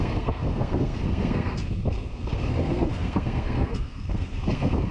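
Mountain bike riding fast over a dirt jump track: wind buffeting the microphone and tyres rolling on packed dirt, with frequent clicks and rattles from the bike.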